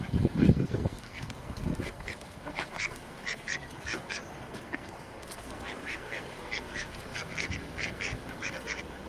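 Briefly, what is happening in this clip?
Ducks quacking over and over in short calls, crowding together after being fed.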